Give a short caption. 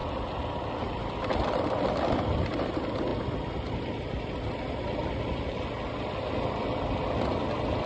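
A vehicle's engine running steadily while it drives along, heard from on board, with a low rumble and a faint engine tone that wavers slightly.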